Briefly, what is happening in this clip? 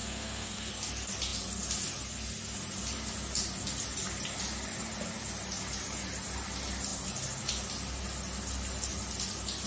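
Shower water running in a steady hiss, with a few faint short squelches as hands rub a wet golden retriever puppy's fur.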